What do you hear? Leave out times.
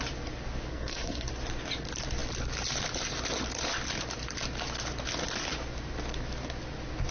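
Foil wrapper of a Panini Select basketball card pack crinkling and crackling in fits and starts as hands tear it open and work the cards out.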